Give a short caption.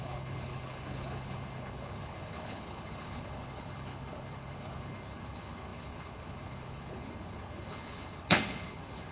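Heavy lorry engines running with a steady low hum in slow street traffic.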